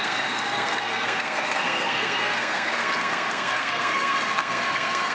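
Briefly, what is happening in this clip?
Large theatre audience applauding steadily and without a break, with a few voices calling out over it.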